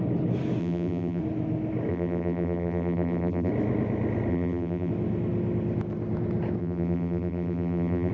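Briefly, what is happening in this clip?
Mercedes-Benz Citaro O530 city bus's OM457 straight-six diesel engine, with its ZF Ecomat 5HP automatic gearbox, running under way as heard inside the passenger cabin, its note shifting in pitch a few times. A few short knocks come through now and then.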